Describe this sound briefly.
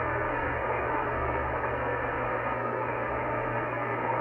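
Icom IC-R8500 communications receiver in upper-sideband mode, tuned slowly around the 2-meter satellite band, giving a steady, muffled hiss of band noise with a low hum beneath it while it searches for the XW-2C satellite's beacon.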